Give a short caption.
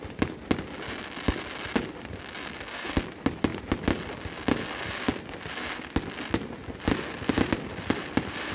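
Aerial fireworks display.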